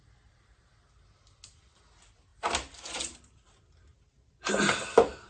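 A wide wooden scraper dragged across thick wet acrylic paint on a canvas in a hard scraping pass. A loud scrape comes about two and a half seconds in, and a second, louder burst of noise follows near the end.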